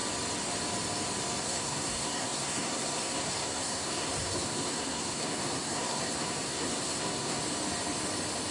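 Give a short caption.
Industrial wide-format inkjet printer running: a steady airy whir with a few constant humming tones.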